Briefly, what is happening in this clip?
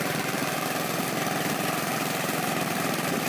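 Small wooden boat's engine running steadily under way, with a constant rush of water and wind.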